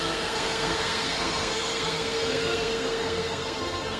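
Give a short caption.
KUKA robot controller cabinet's cooling fans running.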